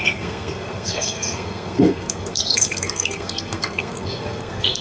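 Milk poured from a steel vessel into a small ceramic bowl, a faint trickle with small drips and splashes. A single light knock of a vessel being handled about two seconds in.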